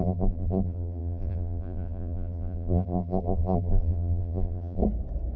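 Birds pecking at seed on a snow-covered wooden feeder table: irregular clusters of light taps, with two brief high chirps, over a steady low rumble.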